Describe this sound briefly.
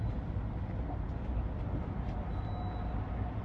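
Steady low vehicle and traffic rumble.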